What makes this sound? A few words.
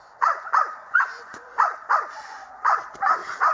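dog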